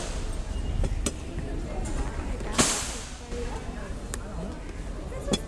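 Two sharp cracks about three seconds apart, each trailing off over about half a second, with a few fainter clicks between them.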